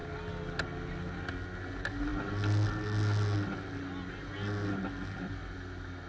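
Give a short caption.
Motorboat engine running steadily at speed while towing a tube, its pitch wavering a little, over the rush of the wake and wind.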